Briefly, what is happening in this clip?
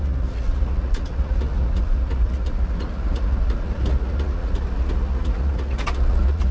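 Fuso Canter light truck's diesel engine running with a low, steady rumble heard from inside the cab as the truck rolls slowly. A few sharp clicks sound over it.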